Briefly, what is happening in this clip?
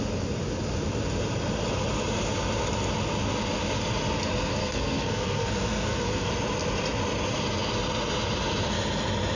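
Caterpillar 568 forest machine's diesel engine running at working speed with a steady drone while the machine swings and handles logs with its grapple.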